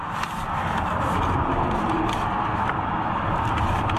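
Steady rushing noise of road traffic going past the stopped car. It swells over the first half second and then holds level, with a few faint paper rustles.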